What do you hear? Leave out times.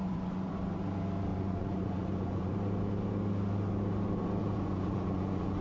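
A boat's outboard motor throttling up.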